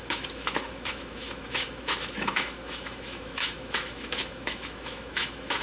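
A tarot deck being shuffled by hand: irregular, short, sharp card clicks, two or three a second.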